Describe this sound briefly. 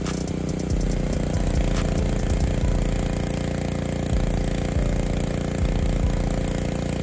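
Gas-engine pressure washer running steadily under load as its wand sprays, its pump feeding a bleach solution drawn in by the downstream injector.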